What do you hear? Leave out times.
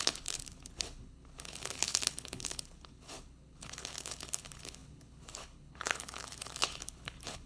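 Clear, inflated bingsu slime packed with green bingsu beads being pressed, spread and squeezed by hand.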